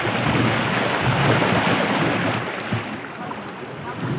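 Shallow river rushing over rocks, a steady hiss of running water that gets quieter after about three seconds.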